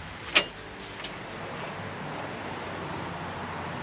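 A Chevrolet Silverado's front grille snapping into its clips as it is pressed home: two sharp snaps, a loud one about half a second in and a smaller one near the end.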